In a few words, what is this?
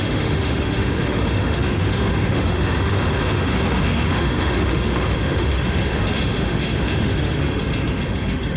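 freight train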